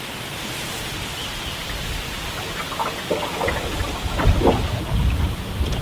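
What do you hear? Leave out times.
Paddle strokes from a cedar strip canoe: a soft steady hiss.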